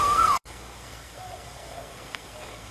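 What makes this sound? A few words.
bird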